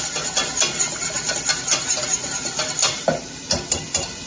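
Wire whisk stirring in a stainless steel saucepan, a quick run of scraping clicks of metal on metal, with a few louder knocks about three seconds in before the whisking stops.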